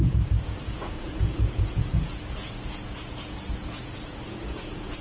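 Damp sponge dabbing paint onto paper through a paper stencil on a tabletop: soft dull taps, about five a second, in two short runs over the first two seconds, then faint quick scratchy dabs, about three a second.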